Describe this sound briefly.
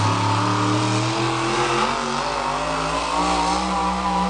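Pulling truck's engine running at high revs under full load as it drags a weight-transfer sled down the pull track.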